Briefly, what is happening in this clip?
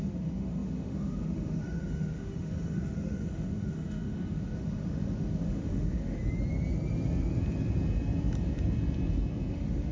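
Airbus A320 jet engines spooling up for takeoff, heard from inside the cabin.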